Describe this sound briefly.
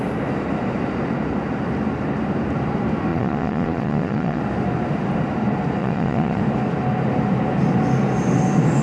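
E231-series electric train running, heard from inside the car: wheels knocking over rail joints, with a thin high wheel squeal that comes and goes.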